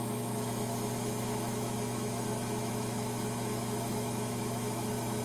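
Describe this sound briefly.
Treadmill motor driving a MAXNC CNC mill spindle.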